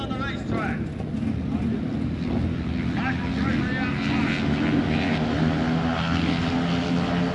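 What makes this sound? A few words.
motorcycle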